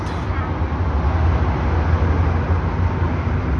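Steady background noise with a low hum and faint voices, the general din of a busy shopping area. A short spoken word comes right at the start.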